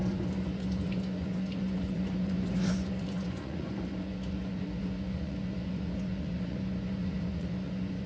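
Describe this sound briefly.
Maytag top-load washer spinning its basket during a spray rinse, its motor and drain pump running with a steady low hum.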